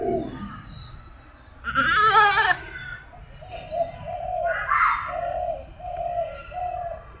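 A nanny goat in labour gives one loud, quavering bleat about one and a half seconds in. Later, a dove coos in a run of about five short, evenly spaced notes.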